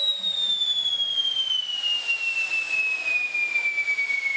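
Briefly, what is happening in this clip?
A whistling firework burning: one long, loud whistle sliding steadily down in pitch over a hissing crackle.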